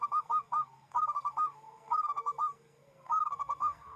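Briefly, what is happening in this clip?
Zebra dove (perkutut) singing over and over.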